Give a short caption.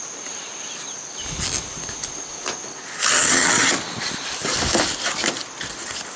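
Cardboard sheets being handled on a wire dog crate.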